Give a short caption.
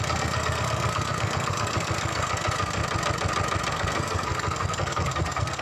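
Stationary diesel engine of a rice huller running steadily, its injection pump delivering fuel again after a blockage at the delivery valve was cleared.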